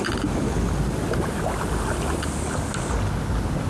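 Water lapping and sloshing against a kayak under way, with a steady low wind rumble and a few faint ticks and small splashes.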